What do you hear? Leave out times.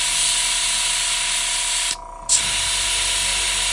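Harder & Steenbeck Evolution airbrush hissing steadily as it sprays paint, with several short breaks where the air stops, over a faint steady hum.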